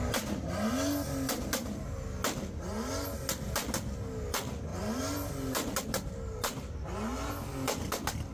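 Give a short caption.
BMW engine revved over and over.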